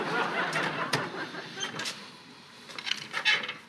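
Studio audience laughter dying away after a joke, with a sharp click about a second in and a few short hissing sounds near the end.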